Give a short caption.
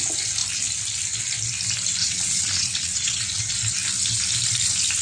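Sliced ham and pork belly sizzling in an oiled grill pan.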